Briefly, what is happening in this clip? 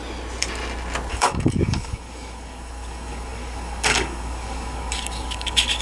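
A few sharp plastic clicks and snaps.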